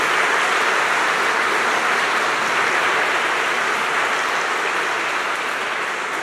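Audience applauding in a large, reverberant hall, steady and then dying away near the end.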